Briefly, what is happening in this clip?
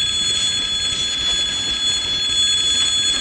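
Freight train rolling past on the rails with a steady rumble, while the level crossing's warning bell rings continuously.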